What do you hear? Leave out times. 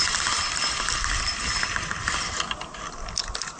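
Fishing reel clicking as it is worked by hand: scattered sharp clicks.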